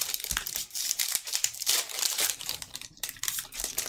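Foil wrapper of a Magic: The Gathering collector booster pack crinkling and tearing as it is pulled open by hand, an irregular crackle of small sharp snaps.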